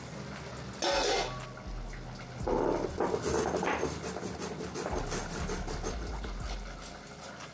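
Knocks, clatter and scraping on a wet stone grinding slab as it is wiped by hand and roasted fenugreek seeds are put on it for crushing. The loudest knock comes about a second in, followed by a run of smaller clicks and scrapes.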